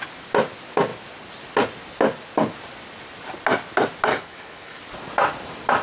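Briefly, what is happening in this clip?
Hammering on a rough-sawn timber frame.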